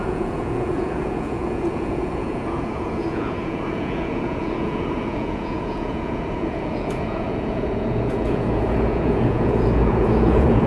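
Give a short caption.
Singapore MRT metro train running, heard from inside the carriage: a steady rumble of wheels on rail.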